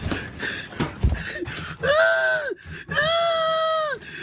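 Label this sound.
scream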